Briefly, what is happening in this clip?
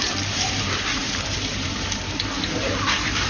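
Blended pineapple paste sizzling in hot mustard oil in a nonstick frying pan while a silicone spatula stirs it through.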